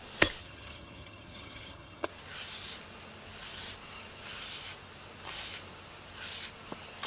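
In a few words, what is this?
cat brush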